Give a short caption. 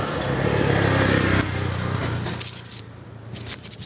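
A motor vehicle passing by.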